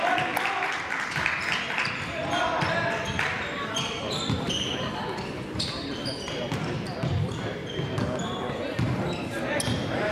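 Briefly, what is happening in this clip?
Basketball game in an echoing gym: the ball bouncing on the hardwood court amid a steady buzz of spectators talking and calling out.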